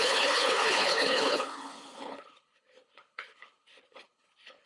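Countertop blender running loud as it blends blueberries, its pitch wavering with the load, then switched off under two seconds in and winding down. Afterwards a few light knocks as a spatula works in the jar.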